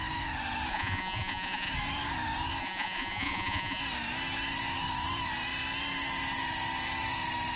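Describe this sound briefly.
Cinelog35 cinewhoop FPV quadcopter's motors and propellers whining steadily, the pitch wavering up and down with the throttle.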